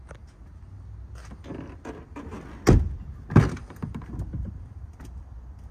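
Doors of a Ford F-550 crew-cab pickup being worked: handling noise, then two sharp clunks a little under a second apart about halfway through, followed by a few lighter knocks as the rear door is opened.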